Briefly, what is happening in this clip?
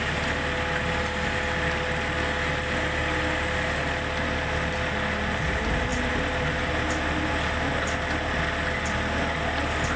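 Excavator's Yanmar diesel engine running steadily with a steady whine, powering a hydraulic auger attachment that is boring into the road.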